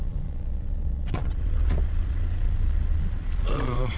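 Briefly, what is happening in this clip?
Opel Zafira 2.0 DTI four-cylinder turbodiesel idling steadily, heard from inside the cabin.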